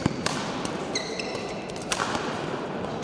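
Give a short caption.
Badminton rackets striking shuttlecocks: a string of sharp, irregular hits over steady hall noise.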